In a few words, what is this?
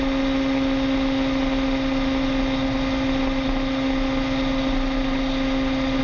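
vehicle engine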